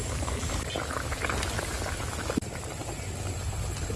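Wok of soup at a hard boil, bubbling and popping continuously over a steady low rumble.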